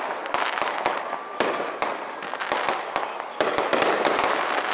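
Aerial fireworks going off: an irregular series of sharp bangs and cracks over a continuous crackle, with a quick flurry of bangs near the end.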